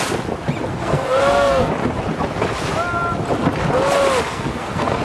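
Wind buffeting the microphone over choppy water around a rowed whaleboat, a steady loud rush and splash. Three short pitched calls, each rising then falling, cut through it about a second and a half apart.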